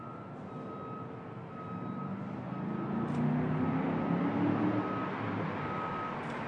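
Chevrolet Camaro Z28's V8 engine pulling hard, its pitch climbing about two and a half seconds in and easing off after five, with wind and road noise building. A short high beep repeats a little under once a second.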